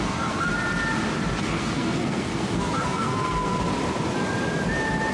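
Steady roar of breaking surf, with high held notes stepping up and down in pitch above it.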